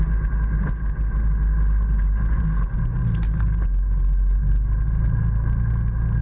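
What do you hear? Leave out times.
ATV engine running steadily under way on a dirt trail.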